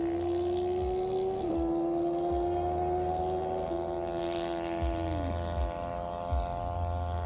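Drag-racing motorcycle making a pass down the strip, heard from the starting line. Its high engine note drops a step at each upshift, about one and a half and three and a half seconds in, then falls away past the middle of the run as the rider shuts off.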